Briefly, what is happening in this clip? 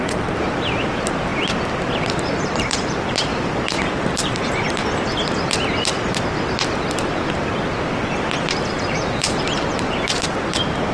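Campfire wood crackling with sharp, irregular pops, over the steady rush of a fast-flowing river.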